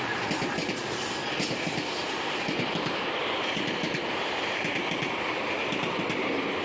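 GO Transit bilevel passenger coaches passing at speed on the platform track: a steady rush of rolling train noise with many sharp wheel clacks, several a second.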